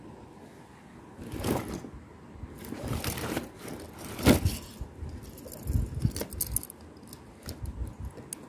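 Close handling noise as an angler deals with a freshly caught fish and his fishing tackle: rustling and scraping in several separate bouts, the sharpest about halfway through, then a quick run of small clicks and soft knocks.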